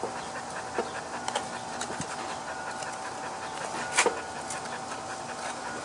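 Plastic clicks and knocks from the air filter housing of a Honda lawn mower engine being worked loose by hand, with a sharp double snap about four seconds in as it comes free.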